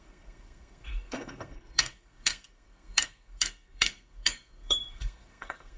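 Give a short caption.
Hammer blows on a Ford Fiesta's front hub and steering knuckle held in a bench vice, to drive the seized hub out.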